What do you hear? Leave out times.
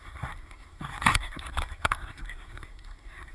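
Irregular knocks and thumps over a low rushing noise: a GoPro in its housing being handled and moved about on a sailboat, with wind and water around the boat.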